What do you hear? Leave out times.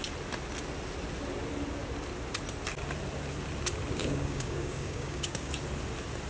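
Cleaver cutting chunks off a peeled potato held in the hand: a dozen or so sharp, irregular clicks over a steady background hiss.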